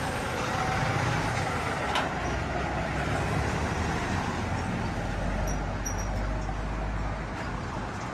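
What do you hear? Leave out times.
City street traffic.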